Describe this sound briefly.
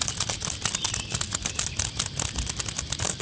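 A cicada struggling in a redback spider's web, beating its wings against dry leaves and gravel: a rapid, irregular crackling and ticking that comes in fits and starts.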